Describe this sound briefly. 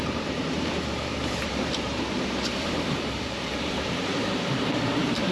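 Chevrolet Silverado HD pickup driving on loose beach sand: a steady drone of engine and tires with wind noise and a few light knocks as it rides the ruts.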